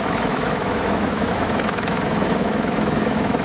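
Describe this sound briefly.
Red Salamander articulated tracked all-terrain fire vehicle driving, its engine running with a loud, steady drone and the tracks rattling.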